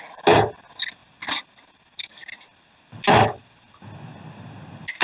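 Steel-tip darts striking and being pulled from Winmau Blade 5 bristle dartboards: a string of short, sharp knocks, the loudest near the end.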